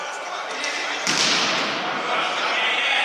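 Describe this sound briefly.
Indoor futsal being played on a wooden gym floor: players' voices echo through the large hall, with thuds of the ball being kicked and bouncing.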